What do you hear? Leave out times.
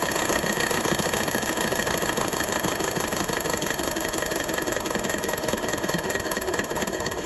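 Small model Stirling hot air engine running.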